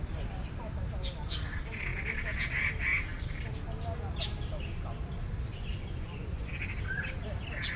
Zhongshan Park, 羅東鎮集祥里 - Walking through the park
Walking through the park, Traffic Sound, Birdsong sounds
Sony PCM D50+ Soundman OKM II